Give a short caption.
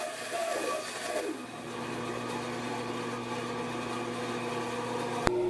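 Band saw motor running steadily.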